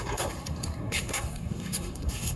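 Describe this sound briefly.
Irregular metallic clicks and clinks of a hex key and an open-end wrench on the bolts of a steel side rack as it is tightened onto a Honda Super Cub C125.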